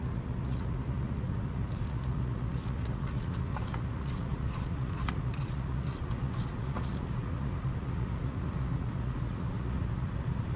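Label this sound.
wrench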